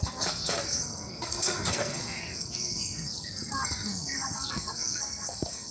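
A steady, high-pitched chorus of insects, swelling now and then, with a few sharp clicks and faint chirps over it.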